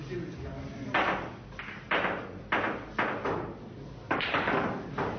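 Billiard balls bowled by hand in boccette, knocking against each other and the table's cushions: about six sharp clacks, each with a short ringing tail, spread over the middle four seconds.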